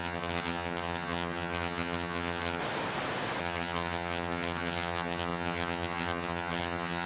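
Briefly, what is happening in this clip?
Water rushing through the gates of a river barrage and churning white below it: a steady, unbroken rush.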